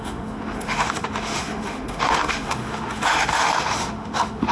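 Soft chewing of McDonald's French fries, then the paper fry carton rustling as it is picked up, about three seconds in, with a few short clicks around it.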